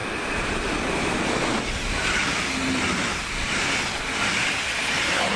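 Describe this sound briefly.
Electric double-deck passenger trains passing through a station.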